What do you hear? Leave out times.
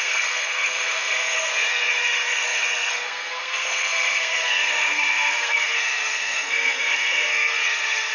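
Electric angle grinder with a buffing wheel running against stainless steel: a steady motor whine over a rubbing hiss.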